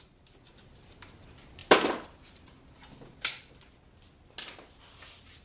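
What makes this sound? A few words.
hand tools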